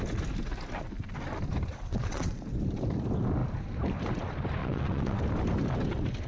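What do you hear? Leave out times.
Downhill mountain bike ridden fast over rough dirt and roots, heard from a helmet-mounted camera: steady wind buffeting on the microphone over tyre noise, with frequent knocks and clatter as the bike hits bumps.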